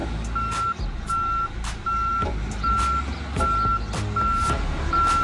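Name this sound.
backup alarm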